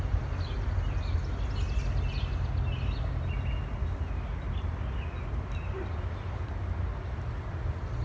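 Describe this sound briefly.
Outdoor ambience.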